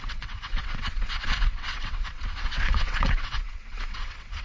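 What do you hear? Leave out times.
Mountain bike descending fast over a dirt trail strewn with dry leaves: tyres crunching and skittering over leaves and loose ground, with a constant clatter of rattles and knocks from the bike and a low rumble underneath.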